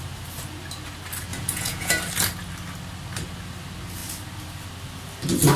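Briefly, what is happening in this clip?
Mud crabs tipped from a plastic colander into an aluminium pot of broth: hard shells clicking and clattering against the pot.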